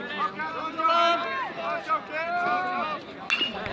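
Players and spectators shouting and chattering with drawn-out calls. About three and a half seconds in, the sharp ping of a metal baseball bat striking a pitched ball, with a brief ring after it.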